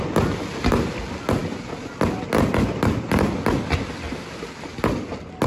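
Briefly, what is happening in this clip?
Fireworks display: aerial shells bursting in quick volleys of bangs and crackles.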